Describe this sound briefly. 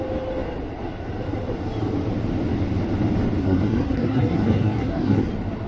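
JR West 205 series electric train running on the line, heard from inside the front car.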